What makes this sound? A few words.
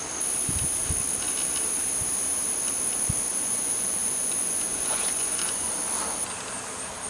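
insects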